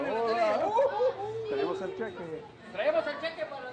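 Chatter of several people talking at once, voices overlapping, with a brief lull before it picks up again about three seconds in.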